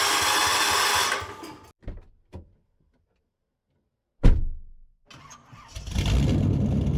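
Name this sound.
engine starter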